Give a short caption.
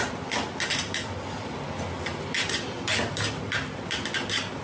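Metal chopsticks clinking and scraping against a stainless steel saucepan as noodles in thick black sauce are stirred and tossed.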